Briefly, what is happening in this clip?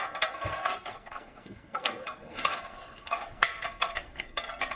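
Metal scraping and clinking from a slide-hammer bearing puller being turned and worked down into a blind-hole bearing in a transfer case. It comes as several bouts of grinding scrapes broken by sharp clicks.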